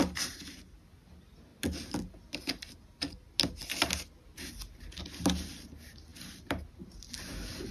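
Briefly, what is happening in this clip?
Small hard cast pieces being handled and set down on a tabletop: scattered light clicks, clacks and short scrapes.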